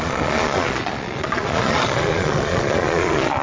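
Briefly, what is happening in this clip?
Skateboard wheels rolling over a concrete skatepark bowl, a continuous rolling noise that rises and falls as the board carves the transitions, with several sharp clacks of the board along the way.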